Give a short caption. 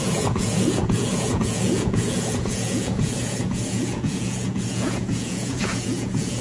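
Canon Pixma TS9120 inkjet printer printing a photo: a quiet, steady whir of its print mechanism with faint light ticks.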